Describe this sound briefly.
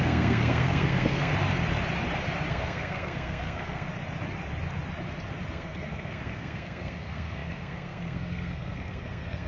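Agrale Marruá 4x4's diesel engine working under load as it tows a pickup through deep mud, with a wash of churning mud and water.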